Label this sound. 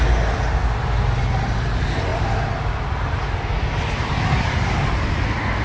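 vehicle engine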